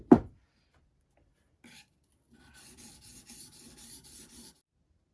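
Two sharp knocks a fraction of a second apart as the whetstone in its wooden holder is set down on the wooden worktop. From about halfway, a couple of seconds of quick, regular scraping as a Mora knife blade is rubbed back and forth on the wet whetstone to restore its broken point.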